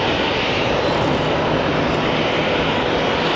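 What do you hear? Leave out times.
Airliner jet engines running, a steady loud rushing noise with faint steady hums through it.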